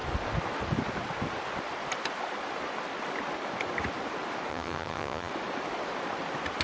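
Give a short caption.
Steady rushing of a nearby river, with a few dull knocks now and then.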